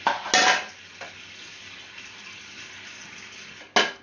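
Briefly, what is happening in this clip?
Hand dishwashing at a kitchen sink: tap water runs steadily into the sink while plates and bowls clink and clatter against each other in several short bursts.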